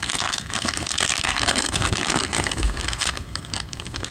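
Foil-lined wrapper of a 1994 Upper Deck basketball card pack crinkling as it is torn open by hand. The crackling is dense for about three seconds, then quiets near the end.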